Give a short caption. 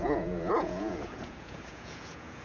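A dog barking.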